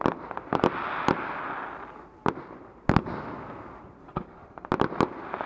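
Fireworks display: aerial shells bursting in sharp bangs, several in quick succession, the loudest about halfway through, over a hiss that swells and fades between them.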